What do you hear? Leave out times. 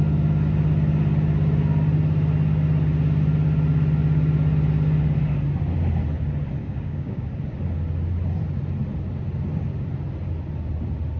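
Diesel railcar engine running under the floor, heard inside the passenger cabin.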